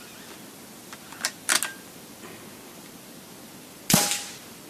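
Weihrauch HW100 pre-charged air rifle: mechanical clicks about one and a half seconds in as it is cocked and loaded, then a single sharp shot just after four seconds.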